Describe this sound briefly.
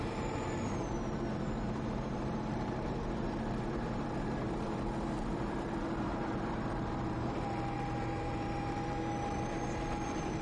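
Dennis Trident 2 double-decker bus running under way, heard from on board: a steady engine and drivetrain drone with a thin high whine that rises and falls several times.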